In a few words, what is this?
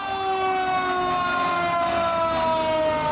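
fire engine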